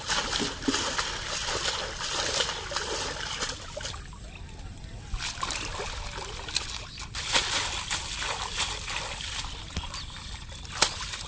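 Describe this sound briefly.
Water splashing, sloshing and dripping as bundles of retted jute stalks are swished, beaten and stripped of their fibre in a shallow pond.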